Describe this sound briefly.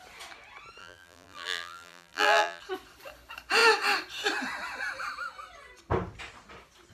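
A man laughing hard in several loud bursts with short breaks between.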